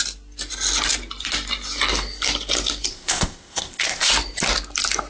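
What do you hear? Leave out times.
Foil booster-pack wrappers from Magic.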